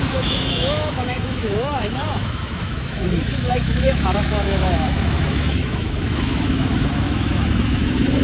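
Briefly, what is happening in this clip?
Busy street traffic heard while riding through it: a steady engine and road rumble.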